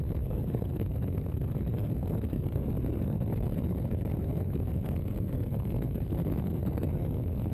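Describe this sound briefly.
Motorcycle cruising at a steady speed: engine, road and wind noise merge into an even, dull low rumble that never changes.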